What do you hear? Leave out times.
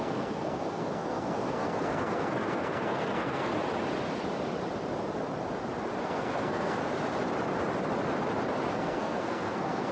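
Heavy ocean surf in a strong swell, waves breaking on a rocky shore.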